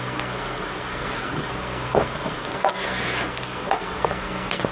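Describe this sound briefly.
Irregular small clicks and taps of a thin metal screwdriver prying and scraping at a plastic Bluetooth speaker casing to unlock it, over a low steady hum.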